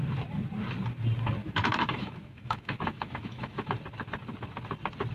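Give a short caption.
A hand stirring and squeezing a thin flour batter in a plastic bowl, making many small, quick wet clicks and pats.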